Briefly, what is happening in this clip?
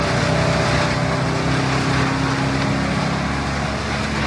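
Bandit tree chipper's engine running hard and steady.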